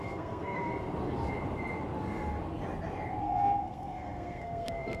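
Toyo IGBT-VVVF inverter and traction motors of a Keikyu New 1000 series train whining, heard inside the car over wheel-on-rail rumble. The whine falls slowly in pitch as the train slows, with a brief swell about three and a half seconds in.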